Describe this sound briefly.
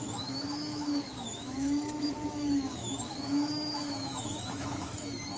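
Printrbot Simple Metal 3D printer at work.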